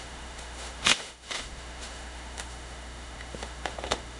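Trading cards being handled, giving a few faint clicks and taps, the sharpest about half a second in, over a low steady hum.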